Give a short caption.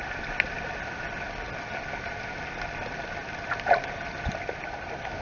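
Underwater sound heard from beneath the sea surface: a faint steady hum from a distant boat motor carried through the water, with a few small clicks and bubble pops.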